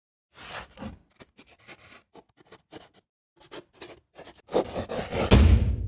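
Chalk scratching on a chalkboard in quick short strokes, as if writing: sparse at first, then denser and louder about four and a half seconds in, ending with a low thump.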